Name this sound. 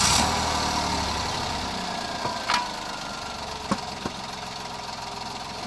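car engine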